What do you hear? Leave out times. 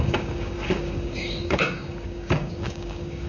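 Marlin fin in a plastic bag handled on a cutting board.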